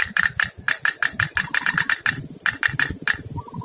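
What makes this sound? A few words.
clicks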